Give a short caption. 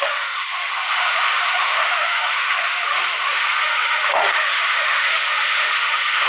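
Chicken sizzling as it fries in a pan.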